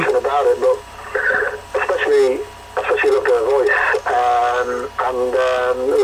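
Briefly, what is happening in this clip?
Speech: a voice talking on without a break, thin and phone-like, as over a call line.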